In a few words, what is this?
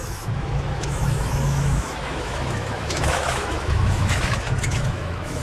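spray can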